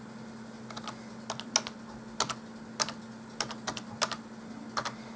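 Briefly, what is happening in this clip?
Typing on a computer keyboard: key clicks in short irregular runs with brief pauses, over a faint steady hum.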